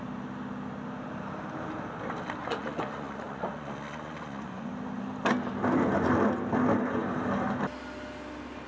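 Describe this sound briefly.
Hidromek HMK 140 LC crawler excavator at work: its diesel engine running steadily under load, with repeated loud bursts of scraping and crunching as the bucket digs into soil, rock and brush. The background changes abruptly several times.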